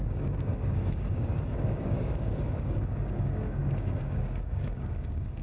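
Car driving at steady speed, heard from inside the cabin: an even low rumble of engine and tyres on the road.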